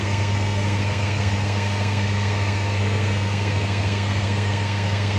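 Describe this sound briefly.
Ferris wheel cabin's climate-control fan unit running: a steady airy hiss over a strong, even low hum with a faint higher tone.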